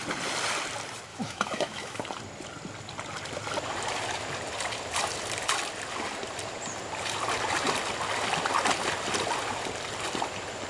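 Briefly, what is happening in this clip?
Flowing water with splashing and sloshing as someone wades in shallow pond water and moves a pump's suction hose about, with a few knocks.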